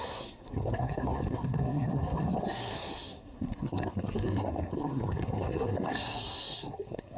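Scuba regulator breathing heard underwater in a steady cycle: a short hiss of inhaled air through the second stage comes three times, about three seconds apart. Each hiss is followed by a longer burst of exhaled bubbles gurgling and crackling.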